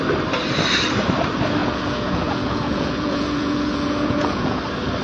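Komatsu PC130 hydraulic excavator's diesel engine running steadily under load while the boom swings and lowers the bucket, with a faint steady hum over the rumble.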